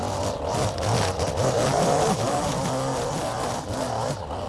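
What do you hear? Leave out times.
Gas string trimmer engine running and revving up and down as the line cuts through grass and weeds.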